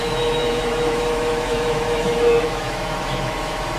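Steady background hiss and hum in a pause of the recitation, with a faint held tone that stops about two and a half seconds in.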